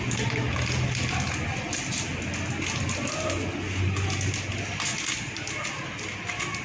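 Crinkling and scattered small clicks of a Mentos roll's wrapper being peeled open by hand, with a low steady hum underneath.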